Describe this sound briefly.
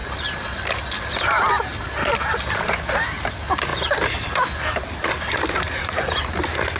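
Water-pistol fight.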